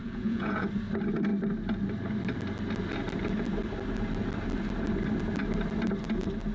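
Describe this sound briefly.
410 sprint car's methanol V8 running at low speed as the car rolls slowly, with frequent sharp clicks and rattles from the car.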